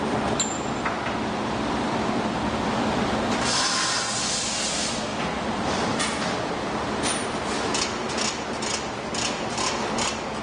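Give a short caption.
Repair-shop background noise.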